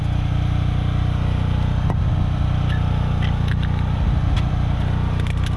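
A small motor running steadily with a low, even drone, with a few light clicks and knocks about two seconds in and again near the end.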